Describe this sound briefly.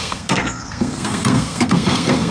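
Cordless drill driving self-tapping screws through a steel bracket into a pickup bed wall. There are two runs of steady motor whine, its pitch wavering as the screw bites.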